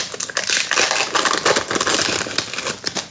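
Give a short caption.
Foil wrapper of a Bowman baseball card pack crinkling and tearing as it is ripped open by hand.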